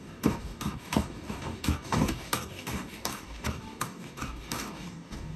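Knife chopping green Thai chili peppers on a cutting board: slow, even taps, about three a second.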